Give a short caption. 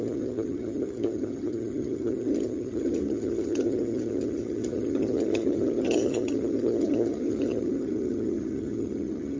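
Car driving on a paved road, heard from inside the cabin: a steady low rumble of engine and tyre noise.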